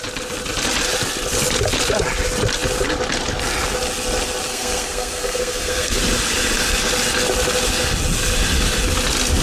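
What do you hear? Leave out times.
Mountain bike ridden over rocky dirt singletrack: tyres crunching over dirt and stones and the bike rattling over bumps, with wind buffeting the camera microphone.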